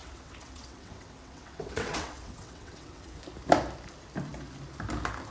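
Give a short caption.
Sliced fish balls, onion, garlic and tomato sautéing in oil in a steel wok, a quiet steady sizzle. A few sharp clicks and knocks cut through it.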